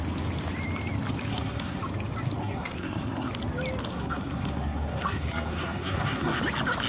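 Mallard ducks quacking: a few scattered soft calls, then a quicker run of louder, harsh quacks near the end as a squabble between a duck and a drake over the feeding spot begins.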